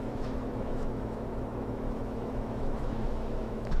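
Low steady rumble with a faint hum, a wavering room noise without any distinct event, and a small click near the end.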